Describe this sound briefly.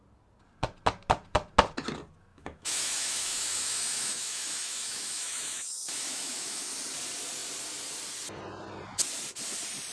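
Clatter and sharp knocks of equipment being handled.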